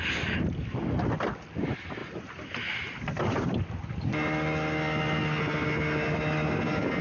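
Wind on the microphone on an open fishing boat, with scattered knocks and rustles as fish are hauled up on hand lines, and a brief laugh at the start. About halfway through, a steady low droning hum cuts in abruptly and holds.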